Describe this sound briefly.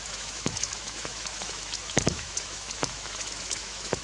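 Rain falling on forest foliage: a steady hiss with frequent sharp taps of drops scattered throughout.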